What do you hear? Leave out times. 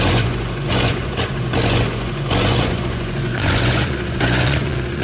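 Zetor 7201 turbo four-cylinder diesel engine running on a test, fitted with a 7701T injection pump set to a raised fuel delivery.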